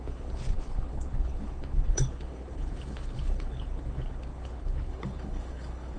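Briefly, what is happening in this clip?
Scattered light clicks and taps of dishes and utensils being handled.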